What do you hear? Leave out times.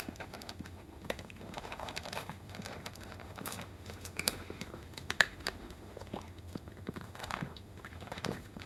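Two cats, a Russian Blue and an American Shorthair, chewing dry kibble from their bowls: many small irregular crunches, with a faint steady hum underneath.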